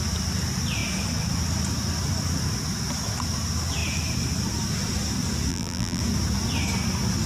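A steady high insect drone over a low rumble, with a bird giving a short falling call three times, about three seconds apart.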